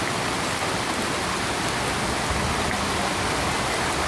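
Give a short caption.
Steady rain.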